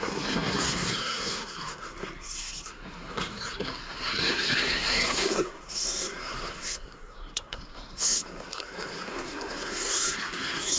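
FTX Ravine RC rock crawler's electric motor whining, its pitch wavering up and down as the throttle is worked. A few sharp clicks come a little past the middle.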